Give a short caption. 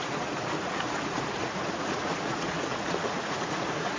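Steady rushing of a shallow rocky stream flowing over stones.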